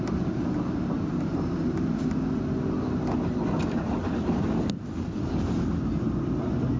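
Interior noise of a moving bus: a steady drone of engine and road noise with a low engine hum, dipping briefly about five seconds in.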